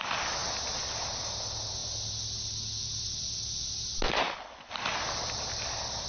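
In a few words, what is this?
pistol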